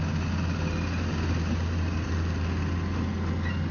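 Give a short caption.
Heavy earthmoving machine's engine running steadily with a constant low hum.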